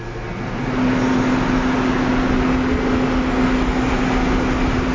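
Steady electric hum of a Daegu Subway Line 2 Series 2000 train standing at the platform. A low drone swells up over the first second, then holds level.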